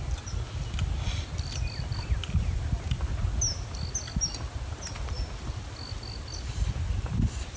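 Wind buffeting the microphone in a low, uneven rumble, with a bird repeating a short, high three-note call about every two seconds and a few other chirps.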